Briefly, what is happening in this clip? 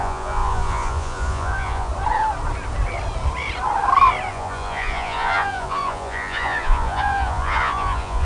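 A large flock of common cranes and geese calling over one another: many short, overlapping trumpeting and honking calls.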